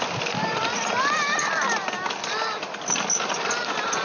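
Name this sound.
child voice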